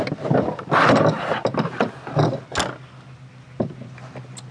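Plastic knocks and scraping as the chainsaw is shifted in its hard plastic carrying case and the plastic bar scabbard is slid off the bar. There are several knocks and a loud scrape about a second in, and it goes quieter after about three seconds.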